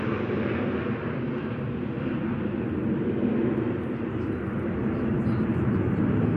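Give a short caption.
A close formation of Sukhoi twin-engine fighter jets passing overhead.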